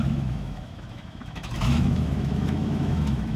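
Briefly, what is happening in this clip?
Caged Jeep Wrangler TJ's engine working under load as it crawls up a rocky ledge, with a steady low rumble.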